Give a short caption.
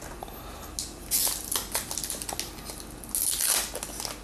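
Crimped wrapper of a trading-card pack crinkling and tearing as it is ripped open and the cards are pulled out.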